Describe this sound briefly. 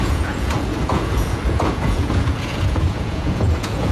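Indian Railways passenger coaches rolling past at low speed. Their wheels clack over rail joints in an irregular string of sharp clicks over a steady low rumble.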